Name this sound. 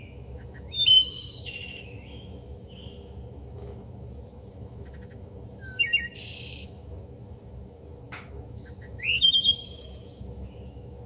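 bird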